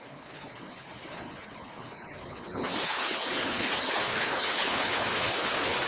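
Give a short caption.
Steady rushing noise of an aircraft carrier's flight deck during flight operations, with no distinct engine tone.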